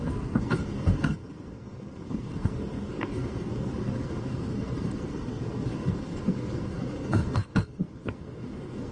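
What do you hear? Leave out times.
Blows of a big hammer on a wooden block held against the crumpled sheet-steel rear quarter panel of a Nissan 240SX (S14), knocking out the dent.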